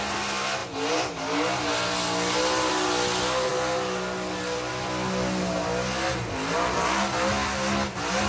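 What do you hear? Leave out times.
A burnout car's engine held at high revs, its pitch wavering up and down as the throttle is worked, over the continuous screech of spinning rear tyres.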